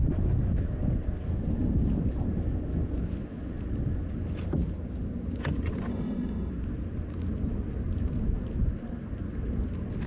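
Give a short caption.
Wind buffeting the microphone, with a few sharp clicks.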